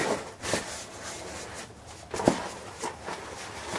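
Handling noise as an airsoft RPK replica is lifted out of its padded box: rustling of the packaging with a few knocks, the loudest about two and a half seconds in.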